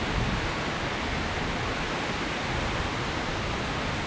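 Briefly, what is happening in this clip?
Steady rain falling, a dense, even hiss with no lulls.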